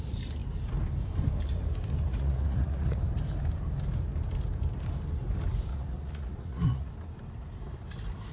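Low in-cabin rumble of a 2020 Ford Expedition driving, mostly road and drivetrain noise, easing off over the last couple of seconds as the truck slows.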